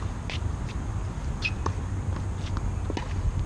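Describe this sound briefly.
Tennis rally on a hard court.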